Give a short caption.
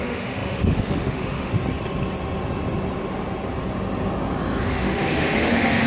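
City bus engines running as buses move through a bus station, with a Mercedes-Benz Citaro passing close.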